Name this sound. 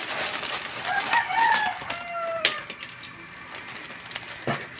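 rooster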